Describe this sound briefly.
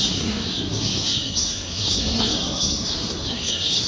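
A flock of small birds chirping nonstop, a dense chatter of short high chirps, with faint hoofbeats of a horse cantering on sand footing underneath.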